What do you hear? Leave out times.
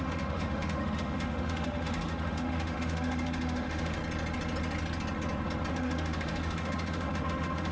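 The straight-piped Continental F186 six-cylinder petrol engine of a Bantam C35 dragline crane, running loud and steady under working load as the crane swings its boom and drags its bucket.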